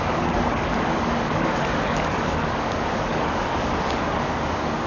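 Steady low background rumble of an open-air railway platform, with no distinct event standing out.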